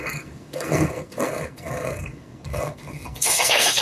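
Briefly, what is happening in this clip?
A domestic tuxedo cat's short, soft vocal sounds.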